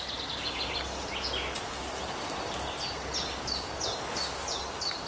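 Songbirds singing: short whistled notes that each fall quickly in pitch, repeated over and over with trilled runs, over a steady low background rumble.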